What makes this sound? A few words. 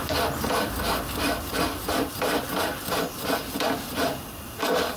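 metal rubbing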